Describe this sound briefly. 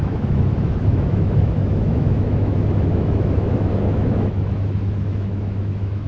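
Dark ambient noise intro of a metal EP.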